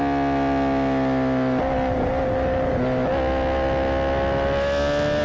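2017 Honda CBR1000RR SP1's inline-four engine running through a Racefit Growler X exhaust while riding. The note eases down in pitch for about two seconds, turns rougher and less even for a second or so, then climbs steadily as the bike accelerates.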